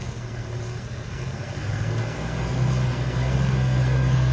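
Toyota Land Cruiser safari vehicle's engine running at low revs as it crawls along a muddy track, growing louder as it comes closer. The engine note steps up slightly about halfway through.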